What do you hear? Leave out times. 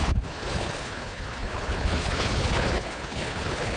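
Sea water rushing and surging along a sailing yacht's hull as it sails fast through choppy waves.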